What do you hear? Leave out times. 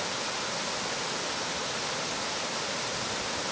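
Waterfall cascading over boulders: a steady, loud rush of falling water, even and unbroken.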